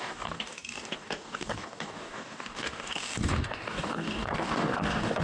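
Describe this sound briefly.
Mountain bike being ridden over a rough trail: tyres crunching on dirt and stones, with a constant clatter of small knocks and rattles from the bike.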